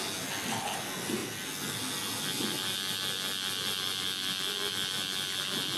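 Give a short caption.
Tattoo machine buzzing steadily as it works coloured ink into the skin of a forearm.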